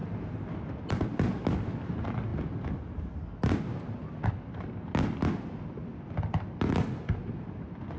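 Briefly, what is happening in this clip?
Aerial fireworks shells bursting in an irregular barrage.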